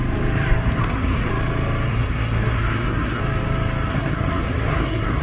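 Suzuki King Quad 750 ATV's single-cylinder engine running at a steady pace while riding, with one short knock about half a second in.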